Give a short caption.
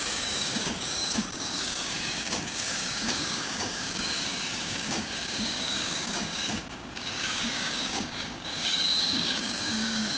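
Narrow-blade bandsaw cutting a curve in a wooden board.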